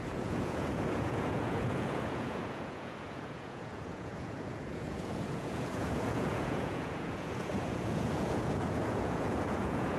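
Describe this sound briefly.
Ocean waves washing in, a steady rushing noise that swells and ebbs in two slow surges.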